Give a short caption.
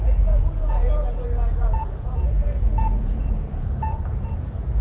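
Busy city street at night: a low rumble of slow, heavy car traffic.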